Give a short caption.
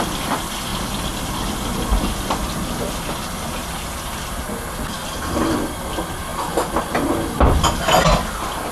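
Dishes and cutlery clinking and clattering now and then against a steady background hiss.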